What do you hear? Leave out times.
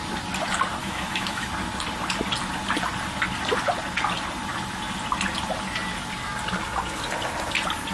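Water running steadily at a fish pond, with a low hum underneath and scattered small clicks and splashes at the surface.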